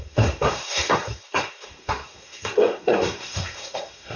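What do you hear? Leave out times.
Irregular kitchen handling clatter: short knocks and clicks as a waffle iron's lid is opened and a spoon works batter in a stainless steel mixing bowl.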